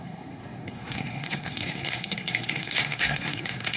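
Plastic wrapper of a Dark Fantasy biscuit pack crinkling as it is handled and slit open with a knife, a dense run of sharp crackles starting about a second in and growing louder.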